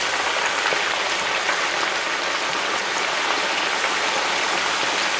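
Turkey pieces deep-frying in hot oil in a large cast-iron Dutch oven: a steady, vigorous sizzle and bubbling from freshly added wing and breast pieces.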